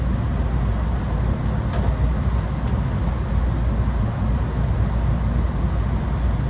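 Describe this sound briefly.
Steady low rumble and hum of shinkansen trains at a station platform, heard from inside a standing Tokaido Shinkansen car, as an N700-series train on the neighbouring track moves slowly past; a few faint clicks.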